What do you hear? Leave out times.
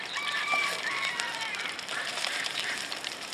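Sausage patties sizzling quietly in a stainless frying pan, a soft crackling hiss, with a few short bird calls in the background.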